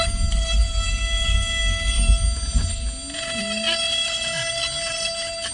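Metabo oscillating multi-tool with a round segment saw blade cutting a slot in PVC pipe, running with a steady high whine. It stops just before the end.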